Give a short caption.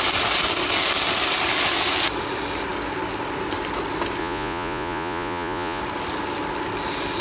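Stir-fry sizzling in a nonstick pan as noodles, minced meat and basil are tossed with a spatula and wooden spoon, with a few light taps of the utensils.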